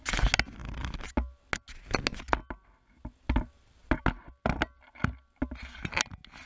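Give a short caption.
Irregular clicks, knocks and rustling from handling objects around a kitchen stove, over a low rumble of handling noise on the microphone.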